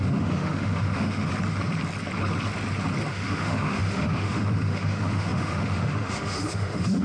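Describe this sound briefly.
Wind buffeting the microphone and water rushing and spraying along the hull of a Phantom sailing dinghy moving fast in gusty wind.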